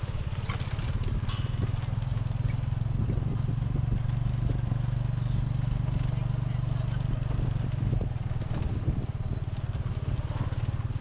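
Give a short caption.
Motorbike-drawn tuk-tuk running along a rough road, heard from the passenger carriage.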